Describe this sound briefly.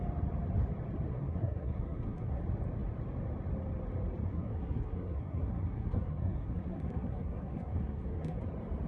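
Airbus A319 jet engines in reverse thrust on the landing rollout, heard from inside the cabin.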